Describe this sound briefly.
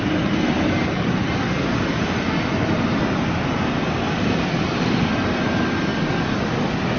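Airbus A380 with four Rolls-Royce Trent 900 jet engines on final approach, gear down.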